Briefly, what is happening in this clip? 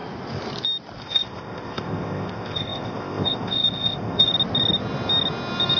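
Handheld pinpointer beeping on one high pitch as it is worked through beach sand toward a buried coin.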